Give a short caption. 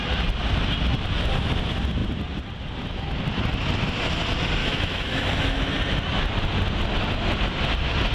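Dense city-centre traffic: city buses and cars running through a busy intersection, making a steady din of engine hum and street noise.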